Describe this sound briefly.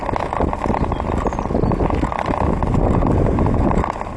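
Wind buffeting the microphone of a handlebar-mounted camera on a moving bicycle, an irregular gusty rumble, with tyre noise from wet tarmac underneath.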